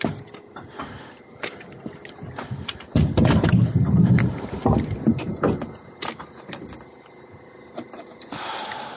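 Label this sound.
footsteps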